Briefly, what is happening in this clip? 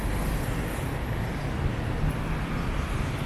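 Steady rumble of road traffic from cars on a nearby city street.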